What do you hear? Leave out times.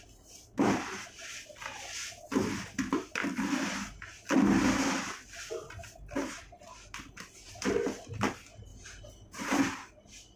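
Hands scooping, squeezing and letting fall a dry, gritty sand-and-cement mix in a plastic tub: irregular crunching and rustling pours of grit, one after another.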